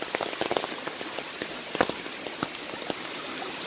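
Rain falling steadily, with many separate heavy drops landing close by as sharp ticks over a constant hiss.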